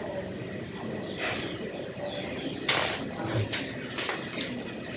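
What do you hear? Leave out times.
Cricket chirping.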